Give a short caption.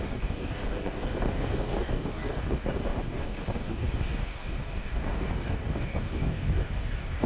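Kawasaki Z900 inline-four engine revving up and down through a run of corners, under heavy wind noise on the microphone.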